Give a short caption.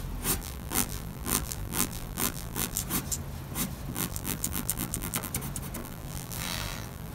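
Ink pen scratching on paper in a rapid series of short hatching strokes, cross-hatching lines one after another.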